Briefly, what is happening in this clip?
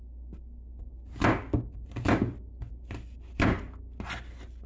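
Kitchen knife chopping an apple into pieces on a plastic cutting board.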